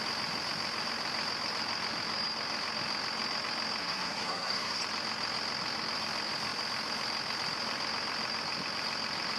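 Steady rushing hiss of water pouring from an opened fire hydrant into a hose, filling a crop-sprayer tank.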